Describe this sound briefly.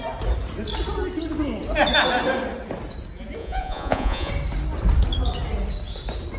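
Badminton rally in a reverberant sports hall: sharp racket hits on the shuttlecock and footfalls on the wooden court floor, with players' voices calling out now and then.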